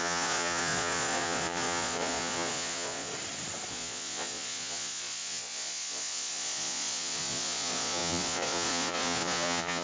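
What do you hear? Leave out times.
BR Standard Class 5 steam locomotive 73129 running in with its train and passing close by, steam hissing loudly.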